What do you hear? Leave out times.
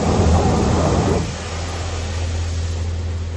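High-pressure water spray from a WashWorld Razor Edge touch-free car wash hitting the car, heard from inside the cabin over a steady low hum.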